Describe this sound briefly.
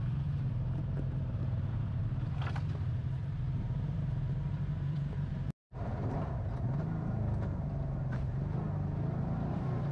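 Kawasaki Teryx side-by-side's V-twin engine running steadily as it crawls over a rocky trail, with scattered clattering from the machine jolting over rocks.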